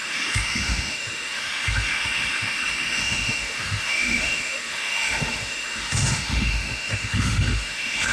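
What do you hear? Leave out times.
Electric hand mixer running steadily with a constant high whine. Its beaters churn and knock irregularly against a plastic bowl as eggs are beaten one by one into the batter.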